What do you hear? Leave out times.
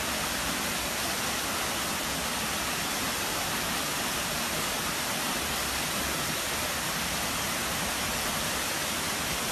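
Nunobiki waterfall rushing steadily, an even hiss of falling water with no change.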